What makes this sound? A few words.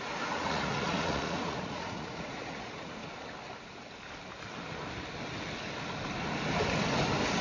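ocean waves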